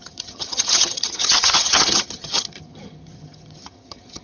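Foil trading-card pack wrapper being torn open and crinkled, a dense crackling that starts about a second in and lasts about two seconds, followed by a few light rustles as the cards are handled.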